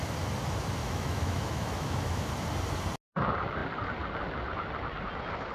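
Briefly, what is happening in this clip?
Steady rush of a swollen river pouring over an overflowing dam and through rocky rapids, with a deep rumble underneath.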